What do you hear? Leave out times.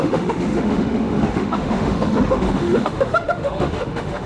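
Passenger train running, heard from inside the carriage: a steady rumble with rattling and clicking from the wheels and the carriage.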